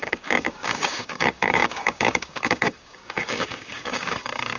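Small plastic clicks and scrapes from a dashboard light sensor and its wiring connector being pulled apart and handled by hand, busiest in the first three seconds and lighter after.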